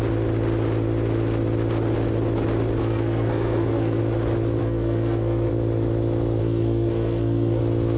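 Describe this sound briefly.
150cc Super Hornet automatic motorcycle engine running steadily at cruising speed.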